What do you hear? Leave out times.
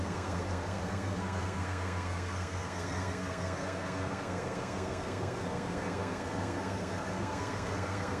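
Grumman Mallard flying boat's twin engines running steadily at low power as it taxis on the water, heard from inside the cockpit as a loud, even drone with a faint high whine above it.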